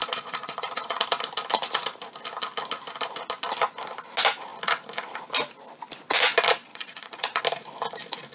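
Steel pin punch clicking and scraping against the steel trigger-guard assembly of a Martini Cadet rifle as a pin is pushed out, with many small ticks and a few sharper metallic clicks around the middle.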